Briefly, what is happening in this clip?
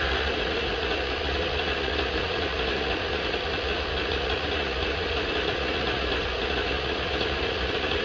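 Novarossi .57 two-stroke glow engine of a Raptor 50 RC helicopter running steadily on the ground, its sound shifting slightly a few times.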